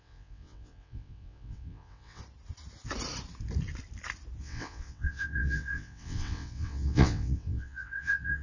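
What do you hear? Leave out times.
Knocks and rattles of a wire cattle-panel pen and a metal self-feeder being handled, mixed with footsteps in mud.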